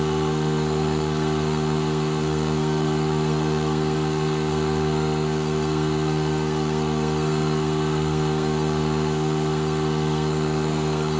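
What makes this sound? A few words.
electrical hum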